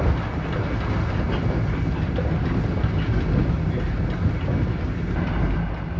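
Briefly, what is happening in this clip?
Sleeper train running along the track, heard from inside the carriage: a steady low rumble with a few sharp clicks.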